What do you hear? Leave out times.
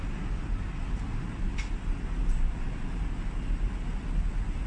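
Steady background rumble of distant road traffic, heaviest in the low end, with a faint click or two.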